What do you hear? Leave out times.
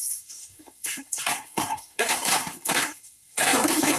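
Cookware clattering: a spatula knocking and scraping on a frying pan and against plates and a bowl as omelette is served from the pan. Irregular sharp knocks and short scrapes.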